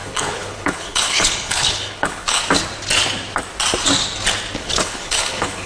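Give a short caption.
Table tennis ball being hit back and forth in a long rally.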